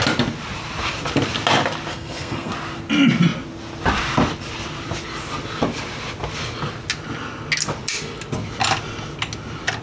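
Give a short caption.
Steel hand tools and sockets clinking and knocking against metal at irregular intervals as a wrench is worked on a bolt of a rear differential under a car.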